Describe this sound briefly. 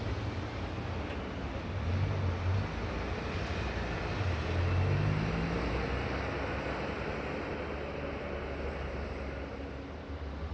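Heavy diesel trucks' engines running as they pass and pull away: a steady low drone.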